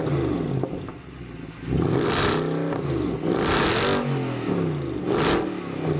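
Mercedes-Benz C63 AMG's 6.2-litre V8 being revved hard while the car stands still. The exhaust note climbs and falls back about four times.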